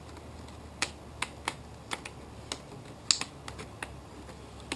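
Thin plastic one-gallon drink jug crackling and clicking as it is handled and squeezed: a string of sharp, irregular clicks, the loudest a little past halfway.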